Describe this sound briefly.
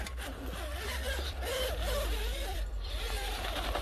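Scale RC rock crawler's motor and gears whining under load as it climbs over rock, with its tyres scrabbling on the stone.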